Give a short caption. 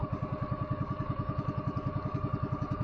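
Engine of a motorised outrigger boat (bangka) running steadily under way.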